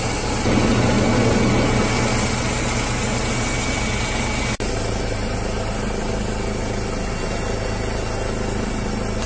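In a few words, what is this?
helicopter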